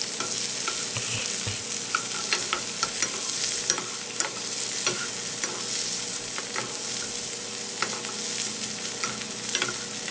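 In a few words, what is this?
stir-fry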